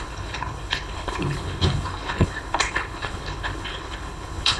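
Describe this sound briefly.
Close-up chewing of grilled titus (Atlantic mackerel) eaten with the fingers, with many sharp, irregular clicks of mouth sounds and picking at the fish.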